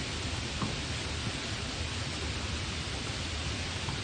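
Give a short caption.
Steady rain falling: an even hiss with a few faint drop ticks now and then.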